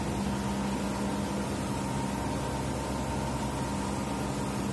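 RealTech M64 rice color sorter running: a steady machine hum with several constant tones over an even hiss, with sorted rice pouring from its outlet pipe.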